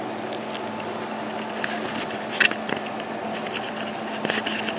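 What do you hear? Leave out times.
Camera handling noise as a handheld camera is picked up and carried.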